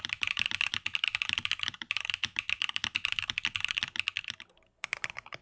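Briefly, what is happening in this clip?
Fast typing on mechanical keyboards fitted with AKKO keycaps: a continuous clatter of keystrokes on three different boards in turn.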